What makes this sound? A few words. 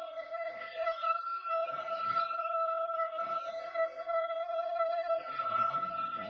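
tornado siren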